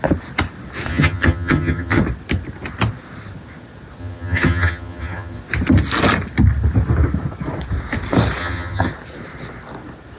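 Two cats scuffling on a rug: claws scratching and catching on the fabric, with soft bumps and rustles in irregular flurries. The loudest scrape comes about five and a half seconds in.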